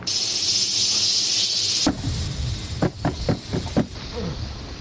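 Cicadas buzzing steadily in summer woodland, cutting off suddenly about two seconds in. After that a low rumble with scattered short knocks and clicks.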